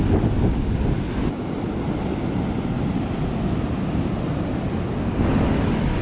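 Wind buffeting the camera microphone in a steady low rumble, over the wash of ocean surf breaking on the shore.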